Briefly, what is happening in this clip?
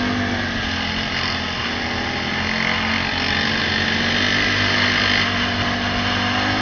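ATV engine running under constantly changing throttle.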